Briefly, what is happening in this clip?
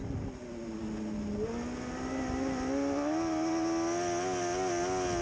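Mod Lite dirt-track race car's engine heard from inside the cockpit.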